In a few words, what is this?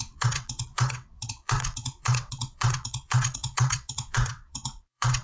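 computer mouse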